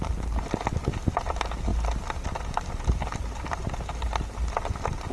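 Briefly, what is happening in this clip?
Underwater ambience on a shallow rocky reef: a faint, steady crackle of many scattered sharp clicks over a low rumble of the sea.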